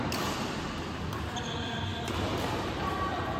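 Badminton rackets striking a shuttlecock in a rally: several sharp hits at uneven intervals, the loudest one near the end, ringing in a large hall.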